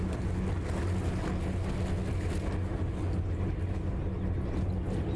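A motor running with a steady, unchanging low drone and hum.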